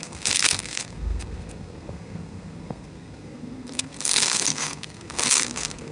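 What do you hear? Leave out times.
Crisp, flaky malwi (Moroccan laminated semolina flatbread) torn and pulled apart by hand, its fried crust crackling and crunching.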